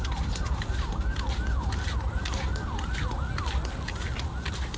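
A high squeaky chirp repeated two to three times a second, each one rising then falling in pitch, over scattered clicks like steps on a dirt path and a low rumble of wind on the microphone.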